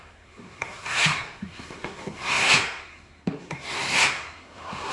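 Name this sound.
putty knife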